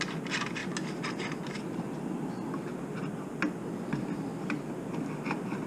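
Small plastic clicks and taps from hands handling a compact LED video light and fitting it to a cold shoe mount: a quick run of clicks in the first two seconds, then a few single clicks spread apart.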